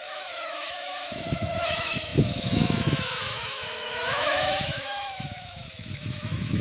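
Yizhan X4 micro quadcopter's motors whining in flight, the pitch wavering up and down as the throttle changes. Wind rumbles on the microphone from about a second in and again near the end.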